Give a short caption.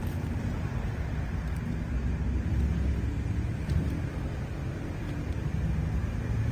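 Street traffic running steadily, a low rumble of passing cars and motorbikes.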